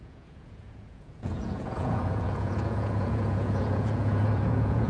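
Low rumble of a heavy road vehicle's engine, such as a bus or truck, cutting in suddenly about one and a half seconds in and growing louder; before it, only faint background hiss.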